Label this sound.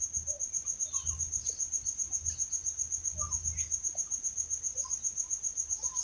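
cricket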